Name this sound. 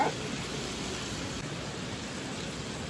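dog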